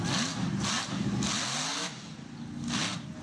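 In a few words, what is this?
truck engine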